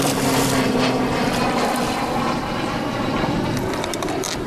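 A distant engine drone, its pitch falling slowly as it fades out about two and a half seconds in, over steady wind and water noise. Near the end come a few sharp splashes as the hooked redfish thrashes at the surface beside the paddleboard.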